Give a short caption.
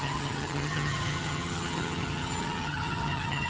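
Sport motorcycle engines held at high revs during burnouts and circle drifts, with the rear tyres spinning and skidding on asphalt. The engine note stays steady, wavering slightly.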